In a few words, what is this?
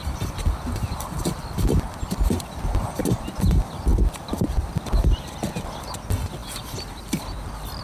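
post rammer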